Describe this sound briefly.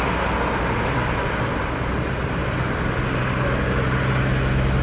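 Steady road-traffic noise.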